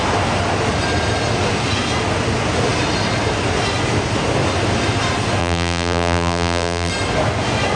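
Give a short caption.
Baader fish-processing machine and its conveyor running, a steady dense mechanical clatter with a few sharp clicks as fish are fed through.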